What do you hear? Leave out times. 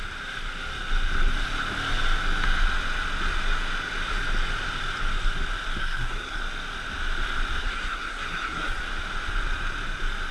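G-max 150 motorcycle riding along, heard from a helmet-mounted camera: a steady rush of wind on the microphone over the running engine and tyres on a wet road.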